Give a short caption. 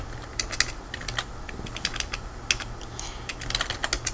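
Computer keyboard typing in quick, irregular runs of keystrokes with short pauses between them, over a steady low hum.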